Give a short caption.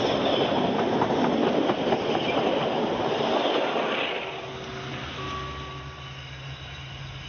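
Narrow-gauge steam train's carriages rolling past close by, a loud dense rumble and clatter of wheels on the rails.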